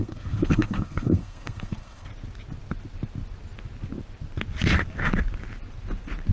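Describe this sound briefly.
Irregular knocks, taps and clatter on a fibreglass boat as anglers fight hooked fish on bent rods: footsteps and tackle bumping the deck and console.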